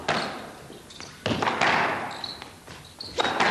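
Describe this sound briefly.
A squash rally.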